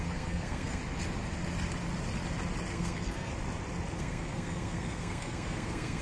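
Steady low rumble and hiss of street ambience on wet paving, with slow-moving cars nearby.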